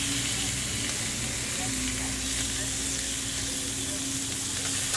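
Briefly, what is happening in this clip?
Bacon, hot dog sausages and eggs sizzling on a hot flat-top griddle, a steady hiss, with metal tongs and a spatula clicking and scraping on the plate as the bacon is turned. A steady low hum runs underneath.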